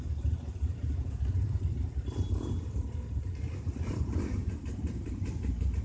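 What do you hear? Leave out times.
Many motorcycle engines, including big V-twins, idling together in a steady, dense low running sound, with the odd throttle blip.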